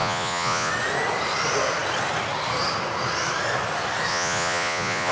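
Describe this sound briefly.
Several electric RC off-road cars racing together. Their motors whine, overlapping, rising and falling as the cars accelerate and brake, over a hiss of tyres on the track.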